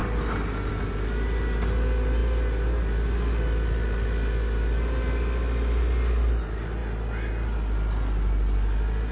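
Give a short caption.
Caterpillar 906 compact wheel loader's diesel engine running as the machine manoeuvres, its pitch shifting as it works, over a steady low rumble.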